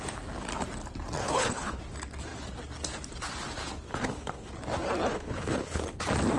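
Fabric travel backpack being handled, with light rustling and small clicks, then a zipper pulled open on one of its compartments near the end.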